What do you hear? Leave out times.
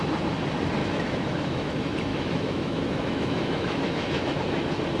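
Covered hopper cars of a freight train rolling past, a steady rumble of steel wheels on rail with a few faint clicks.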